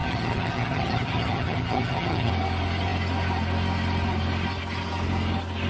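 Massey Ferguson 9500 Smart tractor engine running steadily, heard from the driver's seat.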